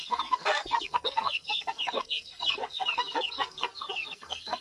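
A flock of young chickens peeping and clucking: many short, falling peeps, several a second, over lower clucks.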